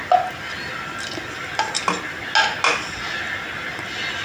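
Mixer-grinder jar knocking against the rim of a metal bowl as it is tipped and shaken out to empty the last chutney: about six sharp clinks.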